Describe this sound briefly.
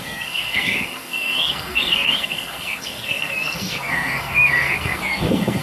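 Small birds chirping and singing over outdoor ambience.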